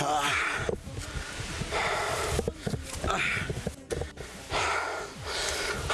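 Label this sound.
breathing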